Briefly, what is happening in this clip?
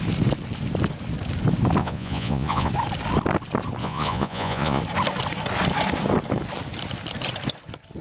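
A mountain bike riding fast over a rough trail: wind buffets the microphone and the bike rattles and clatters over the ground.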